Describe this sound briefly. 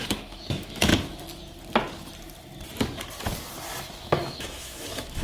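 A cardboard box being opened.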